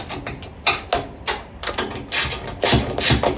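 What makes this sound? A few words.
ratchet wrench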